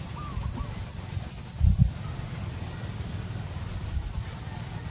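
Outdoor evening ambience: a low rumble with a brief louder surge about two seconds in, over a steady high-pitched insect drone.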